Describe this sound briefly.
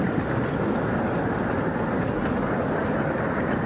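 Narrow-gauge steam locomotives whistling.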